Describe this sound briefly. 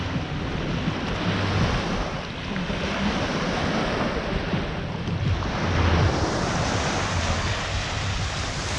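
Small waves washing onto a sandy beach.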